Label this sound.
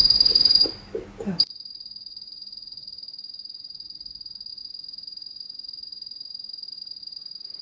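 whine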